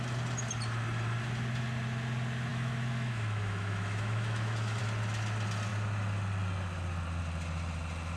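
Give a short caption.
Heavy diesel engine of an earthmoving machine running under changing load.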